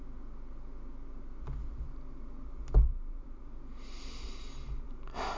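Steady low rumble of background noise with a single sharp knock about three seconds in, a fainter click before it, and a soft hiss about a second after it.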